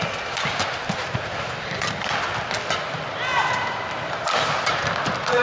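Badminton rally in a large arena: rackets striking the shuttlecock with sharp cracks at irregular intervals, roughly every half-second to a second, with a couple of court-shoe squeaks midway and arena crowd noise underneath.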